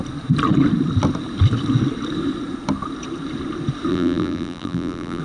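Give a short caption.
Underwater recording.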